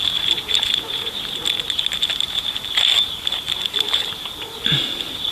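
Small plastic clicks and rustles of a buckle clip being pulled out of a leather pouch and handled, with one sharper click about two and a half seconds in. Insects trill steadily at a high pitch behind it.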